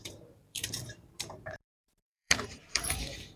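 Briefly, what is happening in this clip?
Small kitchen knife slicing green chillies over a steel plate: a few faint, crisp cuts and taps spaced apart.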